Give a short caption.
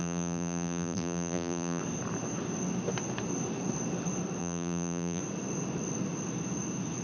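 Crickets trilling at night in one high, unbroken tone.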